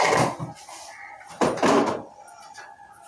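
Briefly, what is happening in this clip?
Kitchen utensils and cookware being handled at the stove: a few separate knocks and clatters.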